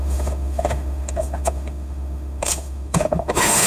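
Paper being handled on a paper trimmer: a few soft taps and rustles, then a short, louder swish of a sheet sliding just before the end.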